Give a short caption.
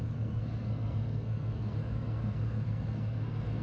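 Heavy diesel engine of a farm machine running steadily under load, with a strong low hum.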